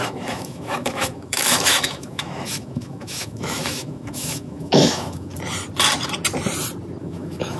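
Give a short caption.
Hands handling a twisted cotton-rope wall hanging on a tabletop: rope and cord rubbing and rustling against each other and the table, with a few short, sharper knocks.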